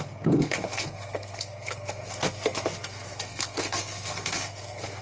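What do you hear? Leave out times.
Hands handling trading cards, plastic card holders and pack packaging: irregular clicks, taps and short rustles and tearing of wrapper and cardboard, over a steady low hum.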